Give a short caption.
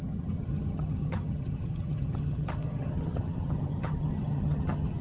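Inside the cabin of a moving car: a steady low rumble of the engine and the tyres on the road, with scattered light clicks.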